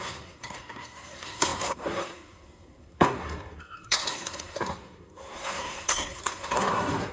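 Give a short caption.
Hand tools and small metal objects being shifted and cleared across a metal-topped workbench, clattering and scraping.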